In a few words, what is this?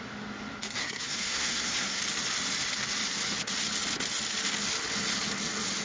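welding arc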